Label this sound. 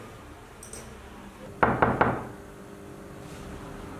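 door knock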